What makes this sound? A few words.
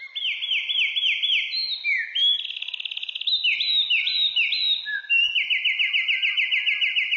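wren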